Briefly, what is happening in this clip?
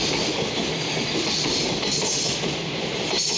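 Container freight train's wagons rolling past, loud and steady, steel wheels clacking over the rail joints.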